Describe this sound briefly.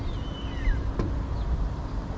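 Small birds calling at intervals: short, high chirps that slide downward.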